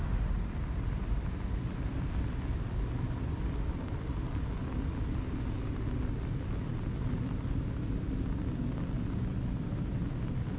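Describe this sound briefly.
Heavy rain on a wet city street with traffic: a constant hiss of rain over a deep rumble of vehicles that slowly eases through the stretch.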